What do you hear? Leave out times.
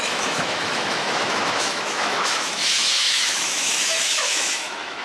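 Semi-truck braking to a stop: a dense mechanical rumble and rattle.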